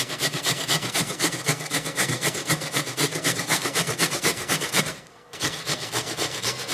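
White radish (mooli) grated by hand on a stainless-steel box grater: quick rasping strokes about four or five a second, with a half-second pause about five seconds in.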